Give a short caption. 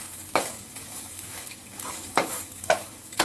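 Scrambled eggs sizzling in a nonstick frying pan while a wooden spatula stirs and scrapes them, with irregular sharp knocks of the spatula against the pan.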